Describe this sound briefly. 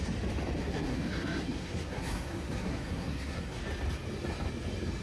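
Long CN freight train rolling past: a steady rumble of steel wheels on the rails, with a sharp click now and then.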